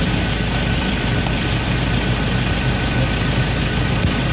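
Car engine and road noise heard from inside the cabin, a steady low rumble, with a single knock about four seconds in.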